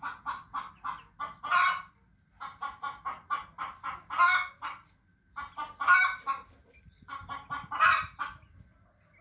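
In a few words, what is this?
chicken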